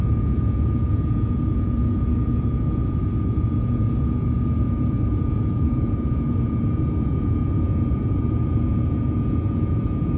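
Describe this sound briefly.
Boeing 737-800's CFM56-7B turbofan engines running steadily in the climb after takeoff, heard inside the cabin from a seat over the wing: a loud, constant low rumble with a steady high whine on top.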